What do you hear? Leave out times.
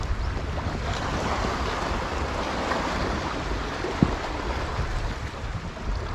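Sea washing against a rocky shore with wind buffeting the microphone as a low rumble.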